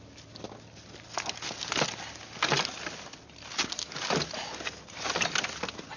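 Rusty scrap metal and dry brush being pulled and shifted out of a snow-covered debris pile, with boots crunching in the snow: a run of irregular crunches and knocks.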